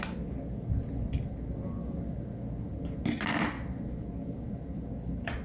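Scissors cutting a flap off folded paper: a few short, soft snips and clicks, with one louder clack about three and a half seconds in.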